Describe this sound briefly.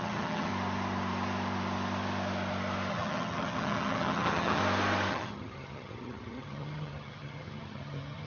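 Lamborghini Reventon Roadster's V12 engine idling steadily.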